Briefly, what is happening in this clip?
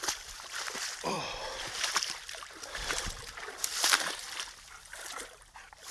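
Splashing and sloshing in a shallow muddy creek as a small dog is pulled through the water on its leash and a person wades across, with dry twigs and brush crackling and snapping underfoot.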